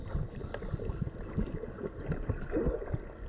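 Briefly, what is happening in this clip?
Underwater water noise heard through an action camera's waterproof housing: a muffled, gurgling rush of water around a snorkeler kicking with fins.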